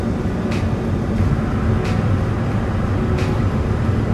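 Car interior road noise at freeway speed: a steady low rumble of tyres and engine, with faint light clicks about every two-thirds of a second.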